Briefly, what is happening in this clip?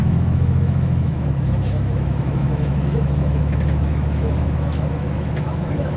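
A bus engine running as the bus drives, heard from inside the passenger cabin, its low drone rising and falling in pitch with the bus's speed.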